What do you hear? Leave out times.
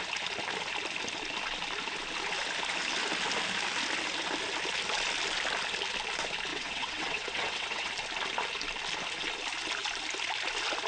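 Shallow forest stream trickling and splashing steadily over rocks, with a few sharp clicks now and then.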